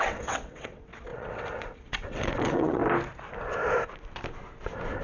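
Sheets of drawing paper rustling and crackling as they are handled and pressed flat, with a few sharp clicks near the start.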